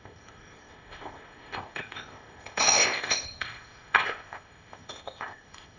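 Cutlery clinking and scraping on plates at a meal. About two and a half seconds in there is a louder clatter of dishes with a ringing tone, and a second later a single sharp clink.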